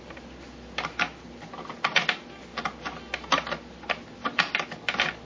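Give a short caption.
Hard plastic parts of a protein skimmer being handled and fitted together.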